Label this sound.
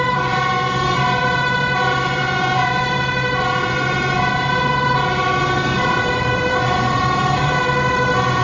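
fire engine siren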